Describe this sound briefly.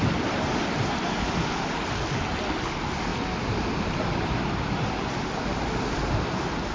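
Small sea waves washing in over the sand and around bare feet in the shallows, a steady rush of surf.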